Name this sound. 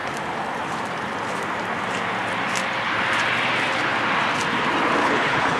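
engine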